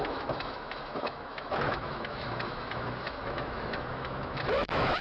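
Car engine and road noise heard from inside a vehicle through a dashcam microphone, steady, with a louder burst of noise about four and a half seconds in.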